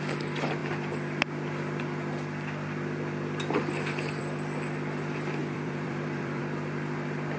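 Bengal kittens scrambling over a cat scratcher and its spring-wire wand toys: light taps and rustles, with one sharper knock about a second in. Under it runs a steady low mechanical hum, and a faint high whine comes in about three and a half seconds in and again near the end.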